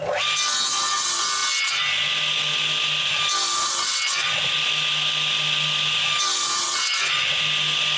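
Electric mitre saw starting up with a rising whine, then running steadily while its blade is brought down into a wooden board four times, each cut a short hiss through the wood about every two and a half seconds: a series of part-depth cuts to clear out a notch about halfway through the board.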